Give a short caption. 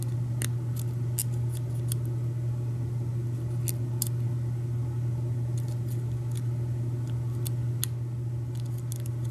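Lock pick clicking against the pin tumblers inside an American 1100 padlock as it is single-pin picked under tension: small metallic clicks at irregular intervals, over a steady low hum.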